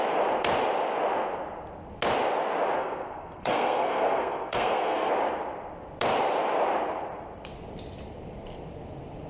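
Six revolver shots fired at an uneven pace over about six and a half seconds, each followed by about a second of echo in an enclosed indoor range. After the shots come a few faint clicks and one sharper small tick near the end.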